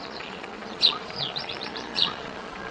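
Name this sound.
bird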